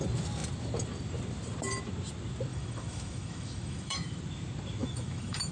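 Metal tools clinking against a truck's wheel hub: a few sharp clinks, the loudest just after three and a half seconds in, over a steady low rumble.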